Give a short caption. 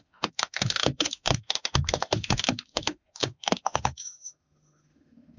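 Plastic claw hair clips cracking and snapping under a slowly rolling car tyre.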